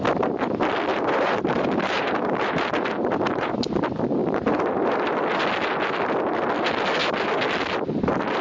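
Loud, constant wind buffeting the microphone of a camera on a moving handlebar-steered off-road vehicle on a dirt trail, with the vehicle's running mixed in beneath.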